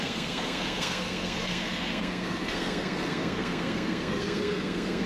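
Steady restaurant background din: a constant hum of ventilation under an even wash of noise, with one light click about a second in.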